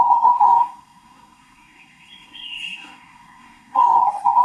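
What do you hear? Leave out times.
Zebra dove (perkutut, a 'crossing' hybrid) singing loudly.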